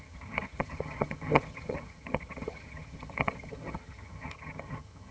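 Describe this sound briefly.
Water lapping and slapping against the hull of a small fishing boat, with irregular light knocks and splashes.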